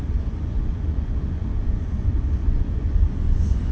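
Steady low rumble of a car moving along a road, heard from inside the cabin: engine and tyre noise.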